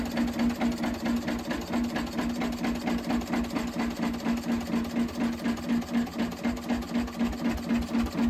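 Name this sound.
diesel engine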